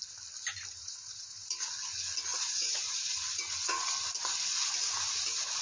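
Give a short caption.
Chopped onion and tomato frying in mustard oil in a metal kadai, with a steady sizzle as a metal spatula stirs and scrapes the pan.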